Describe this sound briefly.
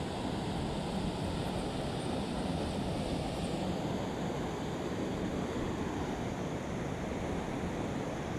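Water rushing steadily out through a dam's spillway gates into the river below.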